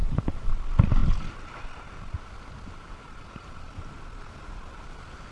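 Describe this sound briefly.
Cast net thrown into a fast-flowing river.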